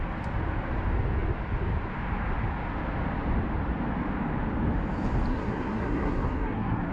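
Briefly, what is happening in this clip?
Steady wind rush and road rumble on the microphone of a moving road bicycle, with a few brief faint high-pitched sounds over it.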